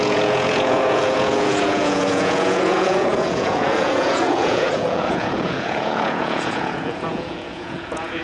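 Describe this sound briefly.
MD 500 light helicopter flying display manoeuvres: its turboshaft engine and rotor blades run loud and steady, the pitch of their hum sliding down and back up as it swings toward and away.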